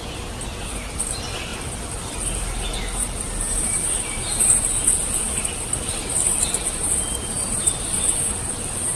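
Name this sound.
insects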